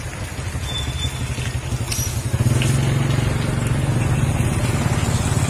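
A small engine running steadily with a low, rapidly pulsing drone that grows louder about two and a half seconds in. One sharp click about two seconds in, as hand pruning shears snip through a longan stem.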